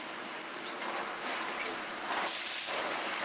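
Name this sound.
sawmill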